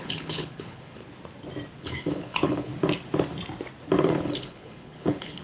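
A person eating with their fingers, chewing and smacking their lips close to the microphone, with wet mouth clicks and smacks scattered through and a few louder chewing bursts.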